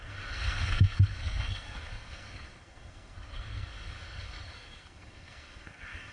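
Ski edges scraping across hard-packed snow in three stretches of turning, over a low rumble of wind on the microphone. Two loud, sharp thumps come close together about half a second in.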